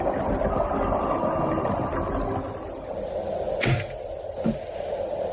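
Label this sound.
door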